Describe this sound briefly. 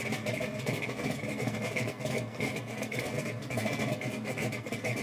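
The engine of a 1972 Chevrolet El Camino running steadily.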